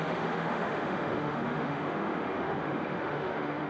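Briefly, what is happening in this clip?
Black Hawk twin-turboshaft helicopter flying past overhead and away, its rotor and engine noise steady and slowly fading.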